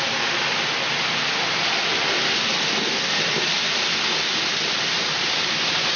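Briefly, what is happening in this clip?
Several N-scale model trains running on the layout: a steady, hiss-like whirr of small electric motors and metal wheels on the track, with a faint hum that comes and goes.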